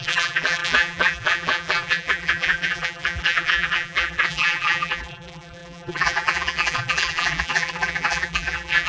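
Loose small hard bits rattling inside a DJI Mavic Pro drone's shell as it is tilted and shaken, taken by the owner for rice grains left inside after drying it in rice, though he also wonders whether something broke in the crash. Quick dry ticks in two bouts, with a short pause a little past halfway.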